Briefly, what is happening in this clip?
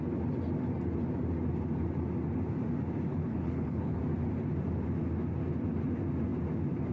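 Jet airliner cabin noise in cruise flight: a steady, loud hum and rush of the engines and airflow, unchanging throughout.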